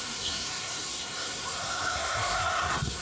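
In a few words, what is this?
farm animal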